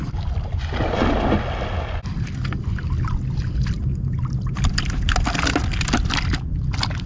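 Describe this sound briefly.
Shallow water sloshing and splashing around wading legs and a cast-net catch of mullet, with scattered clicks and knocks over a steady low rumble.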